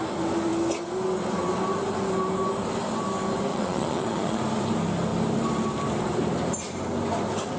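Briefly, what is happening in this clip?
Heavy diesel truck engines labouring uphill in low gear, their drone rising and falling in pitch as the trucks pull round a steep hairpin. The sound changes abruptly several times as one truck gives way to the next.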